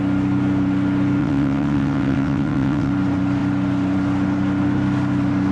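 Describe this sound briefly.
A fishing boat's outboard motor running steadily under way, with wind buffeting the microphone and water rushing past the hull.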